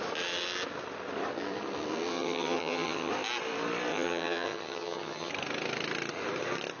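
Vintage motocross bikes riding the dirt track, their engines revving up and falling back as riders pass close by, with others running further off on the circuit.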